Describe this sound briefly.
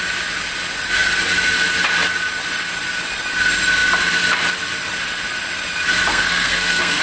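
Large vertical band saw running with a steady high whine while wooden slabs are fed through the blade.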